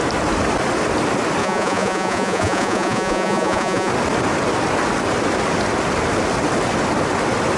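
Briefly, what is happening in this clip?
River water rushing steadily over rocks and small riffles.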